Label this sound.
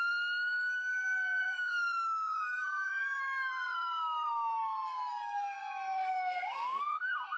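siren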